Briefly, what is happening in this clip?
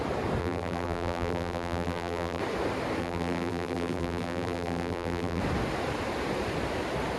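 Ocean surf breaking offshore and washing up the beach.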